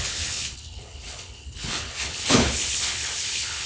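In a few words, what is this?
aerosol spray can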